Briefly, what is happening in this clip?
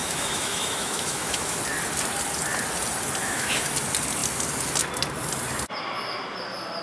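A small trowel scraping and tapping wet cement between rocks, in a run of sharp clicks.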